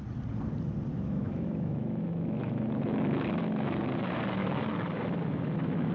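Steady engine drone with a low hum, growing slightly louder over the first few seconds and then holding level.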